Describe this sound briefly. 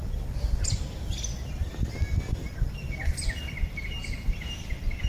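Small birds chirping.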